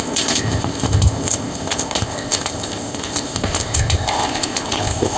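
Open wood fire crackling under a cooking pot: irregular sharp snaps and pops from the burning logs.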